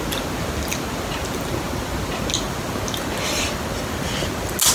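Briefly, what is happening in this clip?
Crisp, hollow fried puri shells (golgappa) crunching and cracking.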